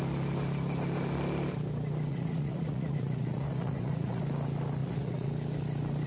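Small motorcycle engine running steadily while riding along the road, with rushing wind noise. The engine note shifts slightly about one and a half seconds in.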